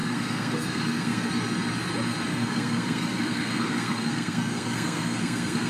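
A steady low mechanical drone, like a motor or engine heard outdoors, running evenly throughout.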